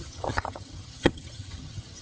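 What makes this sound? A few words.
wood chopping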